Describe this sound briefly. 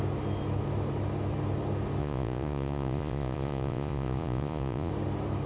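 Steady low machine hum with a couple of held tones, unchanging throughout.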